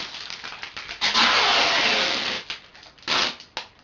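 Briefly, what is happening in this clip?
Adhesive tape being pulled off its roll while it is wound around a string of bottles.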